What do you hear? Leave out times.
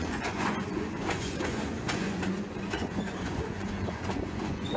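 Covered hopper cars of a slow freight train rolling past, their steel wheels clacking on the rails in a steady, uneven run of clicks, with wind buffeting the microphone.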